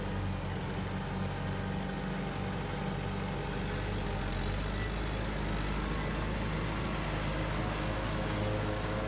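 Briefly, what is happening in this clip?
Tractor engine running with a PTO-driven trailed forage harvester chopping standing corn for silage.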